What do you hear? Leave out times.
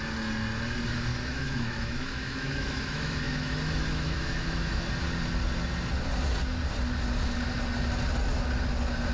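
Ski-Doo snowmobile engine running under way, heard from the rider's seat. It drones steadily.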